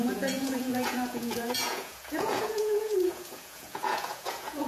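A metal spoon and tongs clink and scrape on an electric grill plate while pork belly pieces sizzle on it. A few sharp utensil clicks stand out, the clearest about two seconds in. A pitched voice runs over it, louder than the utensils.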